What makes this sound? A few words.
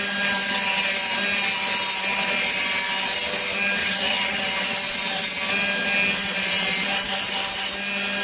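bench grinder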